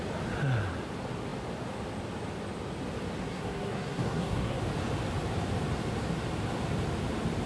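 Mountain stream cascading down rocky steps into a pool: a steady rush of falling water, growing a little louder about halfway through.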